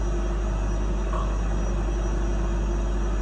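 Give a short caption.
Steady low machine hum that does not change.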